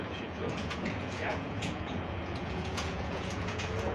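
Stadler tram running along the track, heard from inside the car: a steady low rolling rumble with scattered short clicks and a faint whine that rises slowly in the second half.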